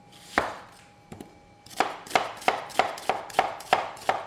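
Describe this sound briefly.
Chef's knife chopping a peeled onion on a plastic cutting board: a few single cuts.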